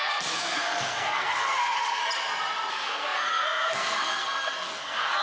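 A volleyball struck sharply about three times, at about half a second, a second and four seconds in, over loud shouting from players and spectators.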